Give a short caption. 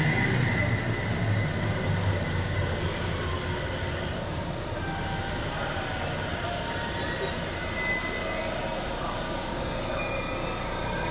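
JR Central 313 series electric train braking to a stop at a station platform.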